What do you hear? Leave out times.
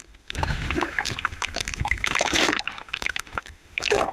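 Water gurgling and sloshing around a submerged action camera.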